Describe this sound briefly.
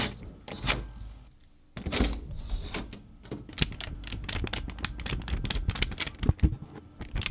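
Polymer banknotes being crinkled and flicked close to the microphone.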